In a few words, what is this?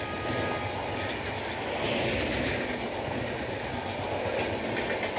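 train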